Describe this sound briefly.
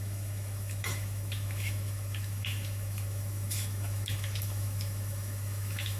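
Metal tongs and a whisk clinking against a stainless steel batter bowl and frying pan, a scattering of separate sharp clinks.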